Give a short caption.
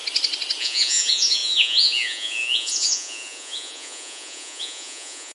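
Small songbirds singing, with rapid trills and short high chirps overlapping, over a steady outdoor background hiss.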